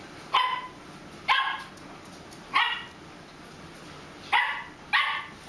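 A small dog barking in play at a kitten: five short, sharp, high-pitched yaps, spaced about a second apart, with the last two in quick succession near the end.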